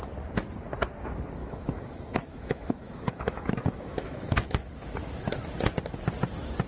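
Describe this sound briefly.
Aerial fireworks bursting one after another in rapid succession: sharp bangs over a continuous low rumble.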